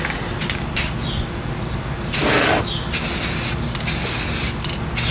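Rust-Oleum Gloss Protective Enamel aerosol spray paint can spraying in four short hissing bursts, starting about halfway through. A few light clicks come before the first burst.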